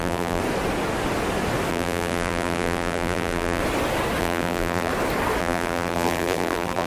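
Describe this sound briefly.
Sea waves breaking and surging against a rocky shore.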